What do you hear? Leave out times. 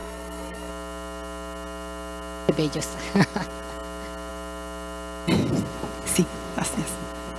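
Electrical mains hum in the sound system, a steady buzz with many overtones that switches on abruptly.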